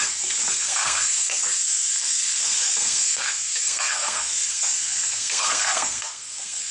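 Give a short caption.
Sliced onion and green pepper sizzling in oil in an aluminium frying pan, stirred and scraped round the pan with a metal slotted spatula in a run of quick strokes.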